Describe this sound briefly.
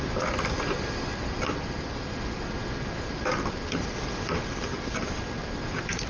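A cat moving about inside a cardboard box and pushing its way out through the top flaps: scattered knocks on the cardboard.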